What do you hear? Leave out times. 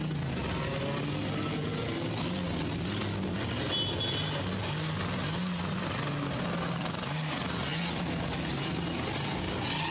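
A steady stream of motorcycles riding past, several engines running at once, their pitch rising and falling as riders work the throttle.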